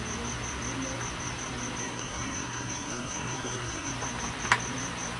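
A cricket chirping steadily in a fast, even pulse over a steady low hum, with one light click near the end.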